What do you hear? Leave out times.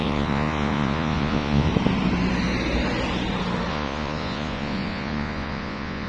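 Road traffic.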